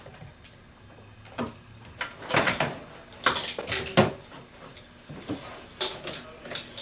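Knocks, clatters and light rattles of a folded Bike Friday bicycle being pushed into a hard plastic suitcase, the frame, wheel and cables bumping against the case. The loudest bumps come about two and a half to four seconds in, with lighter ticks near the end.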